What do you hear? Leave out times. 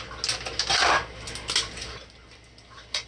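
Clear plastic action-figure packaging crinkling, with several sharp clicks and snaps as the figure and its plastic display stand are pulled free.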